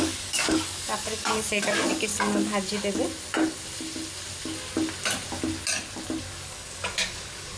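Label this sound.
frying food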